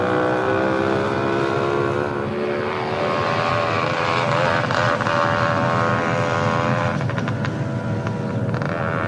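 Small two-stroke moped engine running steadily at high revs, its pitch dipping briefly about two and a half seconds in and then holding.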